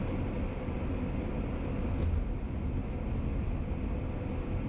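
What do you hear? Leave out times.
Car cruising steadily on an expressway: an even, unbroken rumble of road and tyre noise with a faint steady hum.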